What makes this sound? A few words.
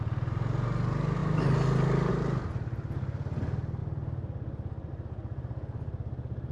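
scooter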